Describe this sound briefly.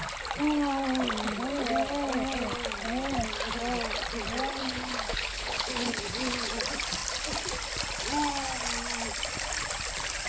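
Shallow creek water trickling and running steadily over stones.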